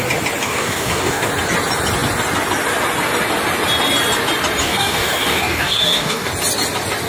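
Steady rumble of diesel engines from excavators and dump trucks working an excavation pit.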